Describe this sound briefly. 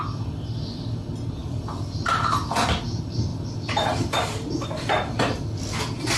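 Scattered light clicks, taps and clatter of medicine packets and a glass being handled at a kitchen counter.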